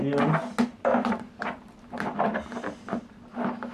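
A flexible translucent plastic backdrop sheet being handled and bent gently over an aluminium frame: a run of short crackles and knocks, over a steady low hum.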